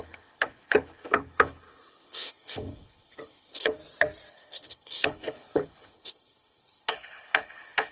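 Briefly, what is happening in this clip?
Steel wood chisel struck repeatedly to cut a notch in a wooden beam, sharp knocks coming in bursts of several blows with short pauses between, wood chips splitting away.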